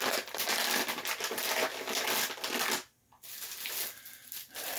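Plastic bag of shelled walnuts crinkling as it is handled and put aside, for about three seconds; after a brief pause there is softer rustling of plastic packaging.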